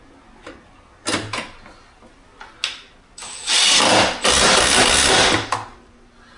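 A few light clicks, then a Milwaukee Fuel cordless driver running in two short runs over about two seconds as it drives the screws that hold a brace down, with a brief blip of the trigger near the end.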